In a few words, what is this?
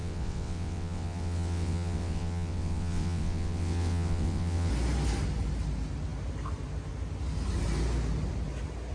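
pickup truck engine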